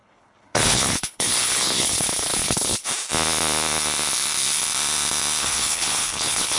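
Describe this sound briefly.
Arc from a 1000 kV high-voltage inverter module buzzing and crackling as its electrodes discharge onto a fluorescent tube.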